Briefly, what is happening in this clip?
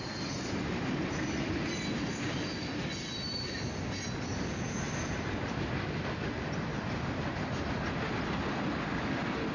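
Freight train rolling past, a steady noise of the moving cars.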